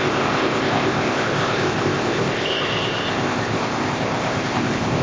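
Steady, loud noise of dense motorbike and scooter traffic: many small engines and tyres blending into one even roar.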